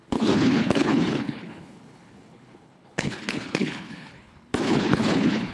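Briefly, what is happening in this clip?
Category 3 roman candle firing multicolour peony shots in a steady series.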